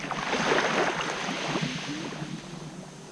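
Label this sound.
sea waves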